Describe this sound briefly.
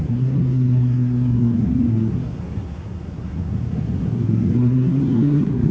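Low, steady engine hum of the Beetle Turbo idling, heard from inside the cabin.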